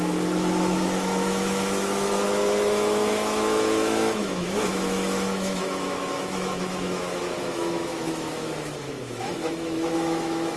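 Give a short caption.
Race car engine under hard acceleration, heard from inside the cockpit.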